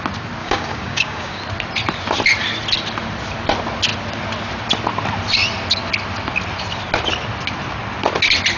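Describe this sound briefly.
Tennis rally on an outdoor hard court.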